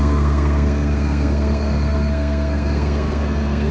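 Diesel engine on a motorhome running at a steady speed: an even, low hum.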